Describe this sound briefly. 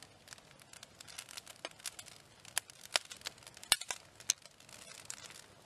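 Wood campfire crackling, with sharp scattered pops from the burning sticks.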